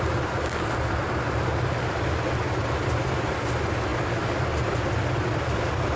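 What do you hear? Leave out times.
Steady low rumble with hiss: continuous background noise with no speech.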